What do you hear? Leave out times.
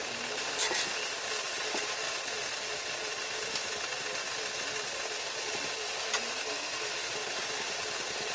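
Wire-tip pyrography pen burning into pine wood: a faint steady sizzle, broken by a few sharp clicks.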